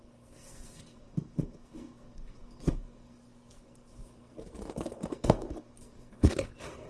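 Paper carrier bag rustling as a cardboard gift box is pulled out of it and set down on a wooden table with a knock, then more rustling and knocks as the box is handled.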